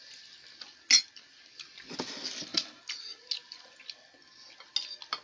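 Metal spoon and fork clinking and scraping against ceramic bowls during eating, in scattered sharp clinks with the loudest about a second in and a busier stretch of scraping and clinks around the middle.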